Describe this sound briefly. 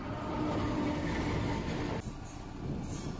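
Diesel locomotive hauling a passenger train passes close by.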